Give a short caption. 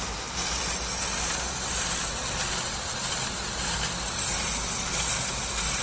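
Power Functions electric motors and plastic gearing of a motorized Lego Technic 8265 front loader running steadily, a continuous whirring hiss over a low rumble from the handheld camera.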